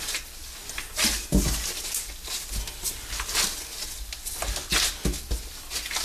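Homemade play dough being kneaded by gloved hands on a countertop: irregular soft squishes and pats, with a few dull thumps as the dough is pressed down.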